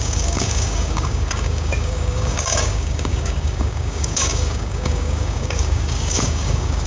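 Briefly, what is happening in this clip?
Inline skate wheels rolling around a concrete bowl: a low, steady rumble with scattered sharp clacks.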